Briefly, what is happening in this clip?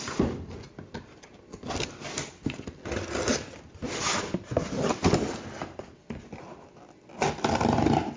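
A cardboard shipping box being opened and unpacked by hand: irregular rustling and scraping noises broken by sharp clicks.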